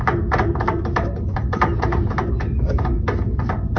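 Light clicks and taps, about three a second, each with a brief ring, as a mower engine's oil filter is spun loose by hand.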